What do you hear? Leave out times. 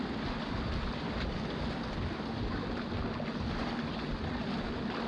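Wind rumbling on the microphone with a steady background wash, under a faint, steady low hum.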